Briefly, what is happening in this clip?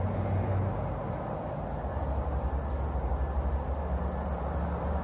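Train passing, with a steady low engine drone over a constant rushing noise.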